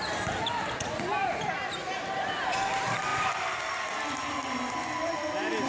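Basketball being dribbled on a hardwood gym court under steady crowd noise with shouting voices.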